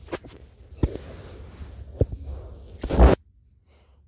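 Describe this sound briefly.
Blankets rustling and a phone being handled close to its microphone while it is held under the covers.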